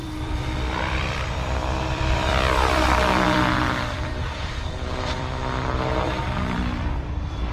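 SAB Kraken 580 electric RC helicopter in flight: the rotor blades and electric motor make a steady pitched drone. The pitch falls as it passes overhead about two and a half seconds in, then rises again.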